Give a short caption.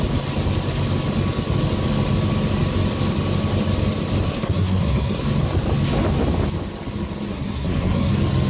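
Motorboat engine running under way, with wind on the microphone.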